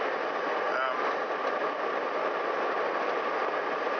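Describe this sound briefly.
Steady road and engine noise heard from inside a moving car's cabin.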